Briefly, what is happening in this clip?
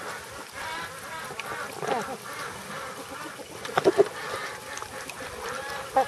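Chickens clucking and calling in a pen.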